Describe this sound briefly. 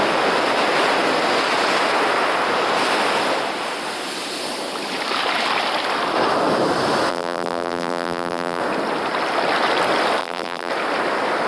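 Small ocean waves breaking and washing up a sandy beach at the water's edge, a steady surf wash that swells and eases with each wave.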